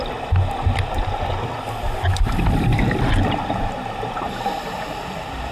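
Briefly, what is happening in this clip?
Scuba diver breathing underwater through a regulator.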